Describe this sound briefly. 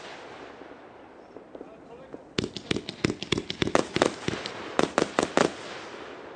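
A Kometa Monte Cadria 49-shot, 1.2-inch firework cake firing.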